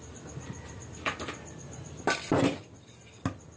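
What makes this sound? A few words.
kitchen items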